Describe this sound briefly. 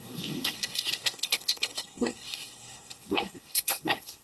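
Frightened puppies giving short, high yelps and whimpers.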